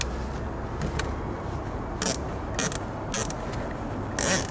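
Nylon zip tie being pulled through and tightened around a cable in about half a dozen short rasping pulls, the longest near the end, over a steady low wind rumble.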